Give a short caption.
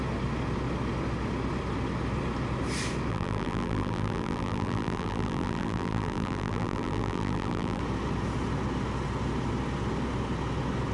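Fire engine's diesel engine running steadily at close range, a loud, even low rumble.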